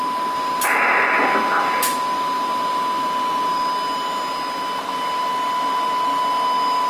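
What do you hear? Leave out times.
A steady 1 kHz single test tone, the audio driving the IC-7300 transmitter on single sideband into the tube amplifier, over an even background hiss.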